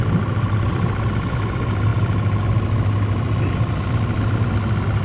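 A boat motor running steadily at idle: a constant low hum with a faint steady high whine over it.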